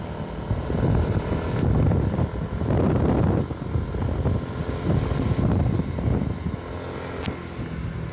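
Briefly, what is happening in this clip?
Motorcycle engine running steadily while riding, recorded from on board.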